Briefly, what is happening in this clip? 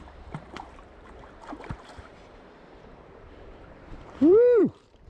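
A hooked rainbow trout splashing and swirling at the surface of a shallow river, with short sharp splashes over the steady rush of the water.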